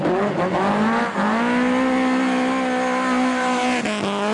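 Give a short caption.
Racing saloon cars, a Lada 2107 among them, running hard on a dirt track. The engine note climbs and drops back again and again as the revs rise and fall.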